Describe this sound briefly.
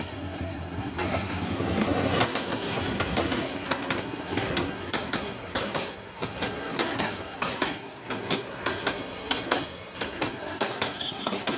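Dolonchapa Express passenger train passing at speed.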